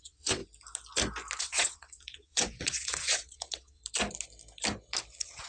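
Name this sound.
slime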